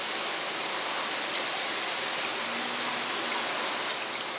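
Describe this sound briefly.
Water pouring steadily from an inlet pipe into an aquarium tank, splashing on the surface in an even rushing noise.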